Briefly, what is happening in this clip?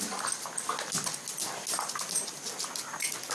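Two dogs play-wrestling on a concrete floor: scuffling and mouthing.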